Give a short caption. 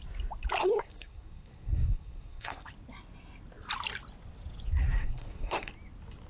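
Shallow water splashing and dripping as a person wades knee-deep and works with her hands along a grassy bank.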